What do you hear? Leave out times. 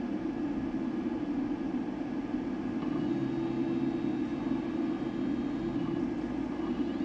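Phrozen Shuffle resin 3D printer running mid-print: a steady fan hum.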